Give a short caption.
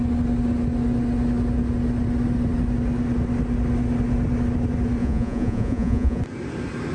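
Idling transit bus engine.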